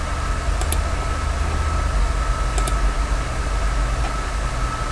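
A few faint computer mouse clicks, a second or two apart, over a low steady background hum.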